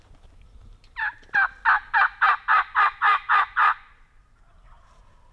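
A loud series of about ten evenly spaced calls, roughly three a second, followed by a fainter wild turkey gobble near the end.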